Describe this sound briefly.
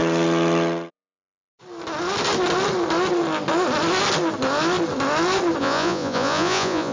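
Tuned Honda Civic FK2 Type R's turbocharged 2.0-litre four-cylinder pulling hard away at full throttle, holding a steady pitch just after a gear change.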